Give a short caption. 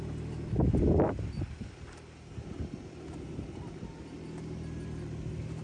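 Small engine of a ride-on utility vehicle running steadily as it drives off down a gravel lane.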